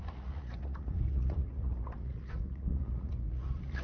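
Wind rumbling on the microphone over small waves lapping against a kayak's hull, with a few faint clicks.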